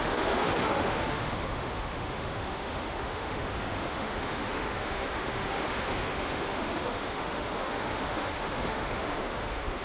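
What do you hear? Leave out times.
Sea waves washing.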